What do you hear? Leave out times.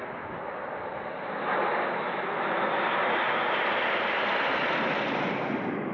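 Nine BAE Hawk T1 jets, each with a Rolls-Royce Turbomeca Adour turbofan, flying past low in close formation.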